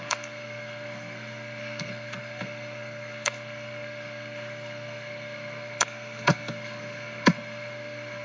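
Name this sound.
computer mouse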